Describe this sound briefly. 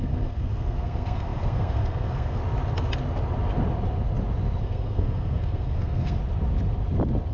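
Steady low rumble of wind buffeting the microphone and tyre noise from a bicycle being ridden, with a few sharp clicks scattered through it.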